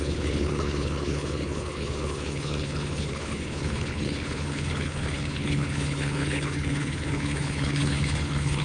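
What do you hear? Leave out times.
Diesel farm tractor engines working under load to pull a trailer stuck in mud.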